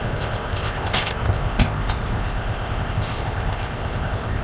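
A few light, sharp taps of soldering tools on a pierced brass sheet, the loudest near the end, and a brief hiss about three seconds in as the soldering iron goes onto the brass. A steady low rumble runs underneath.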